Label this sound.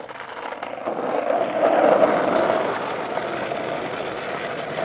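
skateboard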